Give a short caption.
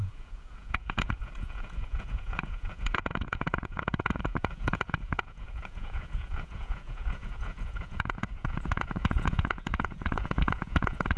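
Close-up rubbing, scuffing and knocking of a GoPro camera strapped to a small dog's harness as the dog moves about, its fur brushing against the housing.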